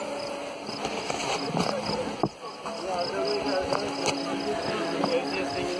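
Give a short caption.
Outdoor ambience of insects chirping in a steady, even pulse, with a few sharp clicks.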